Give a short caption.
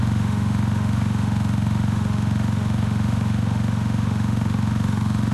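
Mametora HMD-B walk-behind tiller's 7-horsepower engine running steadily while the machine is driven along.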